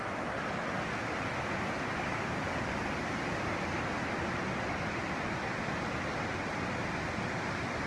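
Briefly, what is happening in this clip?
Ocean surf breaking and washing up the beach, a steady rushing noise without a break.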